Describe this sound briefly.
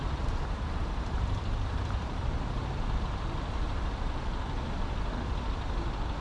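Road traffic with a steady low rumble.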